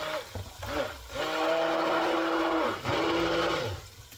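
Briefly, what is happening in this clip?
Hand-held immersion blender running in a steel pot of liquid batter, a steady motor whine. It is switched off for a moment several times.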